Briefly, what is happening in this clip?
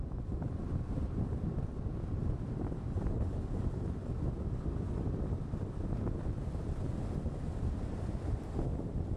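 Wind buffeting the microphone of a camera on a moving scooter: a steady, dense rush of low noise.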